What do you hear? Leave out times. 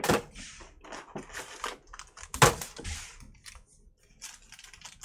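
Trading-card box and foil pack wrapper being handled and torn open: an irregular run of crinkles, crackles and sharp clicks.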